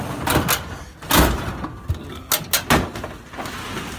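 Wooden cabinet drawers being slid open and shut while tools and cords inside are rummaged through, with several sharp knocks and clatters. The loudest bang comes a little under one and a half seconds in, and a quick run of three follows around three seconds.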